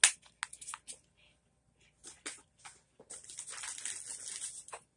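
Plastic wax-melt containers handled: a few sharp clicks and taps, then nearly two seconds of crinkling, rustling packaging.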